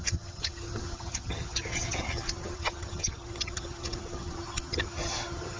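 Wooden chopsticks clicking against a glass bowl as they scoop shredded potato, with chewing sounds between the clicks. A steady hum and a low rumble run underneath.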